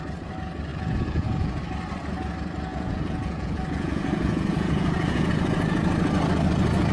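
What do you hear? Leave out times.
CC201 diesel-electric locomotive approaching and passing close by.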